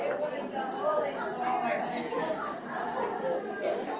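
Indistinct chatter: several voices talking at once, with no single clear speaker.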